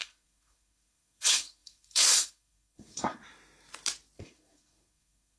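Adhesive tape being pulled off its roll and torn: a series of short ripping sounds, the loudest two about one and a half and two seconds in, followed by a few softer, shorter ones.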